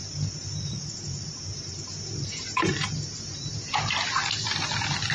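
Bamboo lift net being hauled up through floodwater: a sharp knock nearly three seconds in, then water splashing and dripping from about four seconds on as the net nears the surface.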